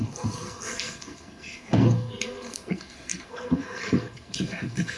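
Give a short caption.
Eating sounds of people chewing momos at a table, with some brief mumbled vocal sounds.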